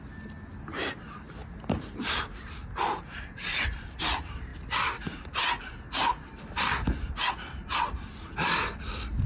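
A man panting hard from the exertion of burpees, with quick loud gasping breaths coming about twice a second. A sharp knock sounds about one and a half seconds in.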